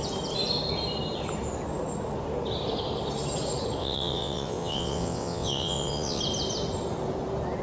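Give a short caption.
Several small songbirds singing: many quick high chirps and short rapid trills, overlapping, over a steady low hiss of background noise.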